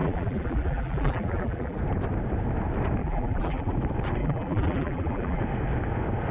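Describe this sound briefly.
Wind buffeting a bicycle-mounted action camera's microphone as the bike races at speed on a wet road: a loud, steady rush with a few faint ticks now and then.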